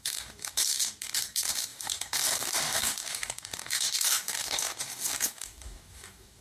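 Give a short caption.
Foil wrapper of a Yu-Gi-Oh! trading-card booster pack crinkling and tearing as it is ripped open by hand.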